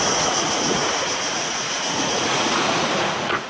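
Steady rush of sea surf and wind on the microphone, with a continuous high insect drone behind it. Near the end there is a single sharp click, and then the sound cuts off suddenly.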